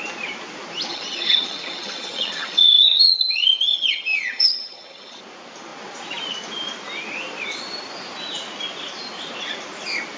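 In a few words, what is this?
songbird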